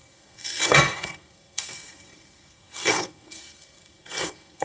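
A hand pressing into a tub of bubbly purple slime, squishing it about six times. The first press, about a second in, is the loudest.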